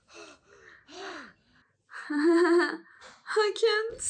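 A woman's voice making wordless pained sounds: a few short gasps, then a louder drawn-out whimper that wavers in pitch about two seconds in, and more short breathy sounds near the end.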